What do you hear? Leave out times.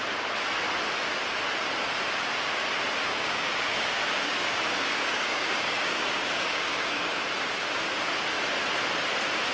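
Heavy rain falling steadily: a loud, even hiss with no let-up.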